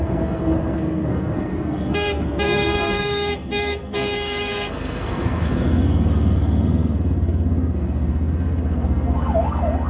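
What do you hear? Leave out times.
Road traffic with a steady rumble of vehicles.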